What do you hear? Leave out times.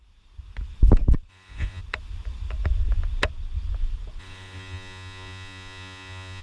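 Low rumble of wind and handling noise on a camera carried up a rocky slope, over a steady hiss.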